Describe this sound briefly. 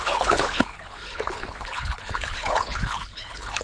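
Hooked snakehead (murrel) thrashing and splashing in shallow, weedy water against the line.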